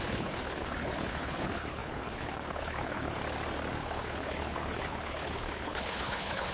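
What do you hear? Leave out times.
A light ski-equipped bush plane's piston engine and propeller running steadily, a loud droning hum with a dense rush over it.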